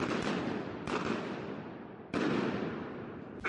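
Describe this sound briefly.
Shotgun shots ringing out and echoing through the timber.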